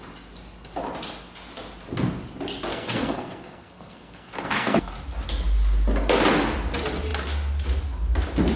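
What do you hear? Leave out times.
Framed artworks being pulled apart by hand: a string of sharp cracks, rips and clatters as mat board, cardboard backing and frame pieces are torn and dropped.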